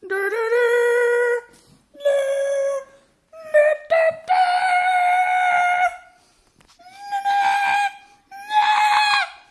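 A man singing a mock fanfare of held 'dun' notes, about seven of them, each higher than the last, ending on the highest and loudest note as loud as he can go.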